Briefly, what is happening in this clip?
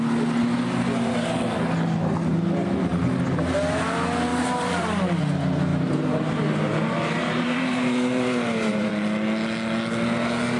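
Several banger racing cars' engines being driven hard around a track, overlapping engine notes revving up and down as the cars accelerate, lift and pass.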